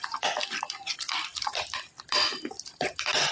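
Metal spoon stirring a thick, wet garlic-herb marinade paste in a glass bowl: irregular wet strokes, about three or four a second.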